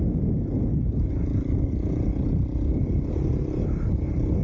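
Kawasaki KLX 250's single-cylinder four-stroke engine running steadily, a low, even rumble with no revving or breaks.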